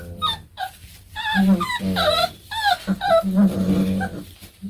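Four-week-old Black and Tan Coonhound puppies grumbling and whining as they tussle in a pile, with many short, wavering calls, some high and whiny, some low growls.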